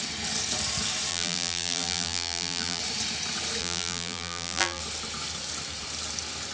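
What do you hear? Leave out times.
Kitchen faucet running, water splashing over hair into a stainless steel sink.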